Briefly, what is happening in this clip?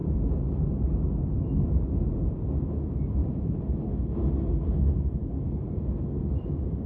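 R46 subway car running at speed, heard from inside the car: a steady low rumble of wheels on rail with faint scattered ticks.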